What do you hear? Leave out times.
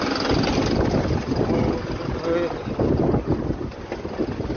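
Wind and movement outside a truck.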